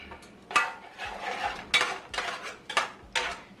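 A utensil stirring shrimp and pasta water in a frying pan, scraping and clacking against the pan in a string of irregular strokes, roughly two a second.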